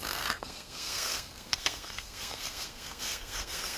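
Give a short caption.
Handling noise from a spinning rod and reel.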